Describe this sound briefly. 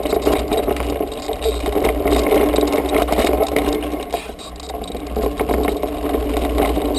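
Wind buffeting a mountain biker's action camera, over the clatter and rattle of a mountain bike and its tyres scraping over a rough dirt singletrack at speed.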